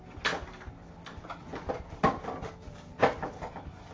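Several sharp knocks and clatters about a second apart, the loudest near the middle, as objects are moved about while someone rummages off to one side looking for something.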